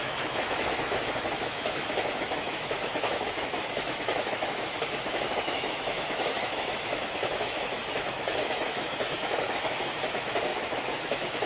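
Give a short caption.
Freight train hauled by a JR Freight EF210 electric locomotive passing with a long string of container wagons.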